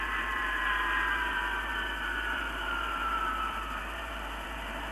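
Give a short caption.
BAC 221's Rolls-Royce Avon turbojet running down after taxiing in.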